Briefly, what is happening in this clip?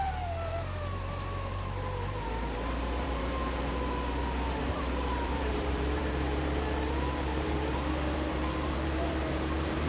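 Electric winch reeling in its cable under load, over a vehicle engine running.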